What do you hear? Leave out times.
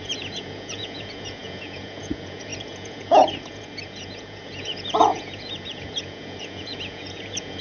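A brood of chicks peeping continuously in short, high cheeps. A mother hen clucks now and then among them, about nine single low clucks spread across the stretch.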